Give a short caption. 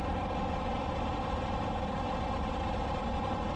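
Motorcycle engine running at a steady highway cruising speed, a constant unchanging drone.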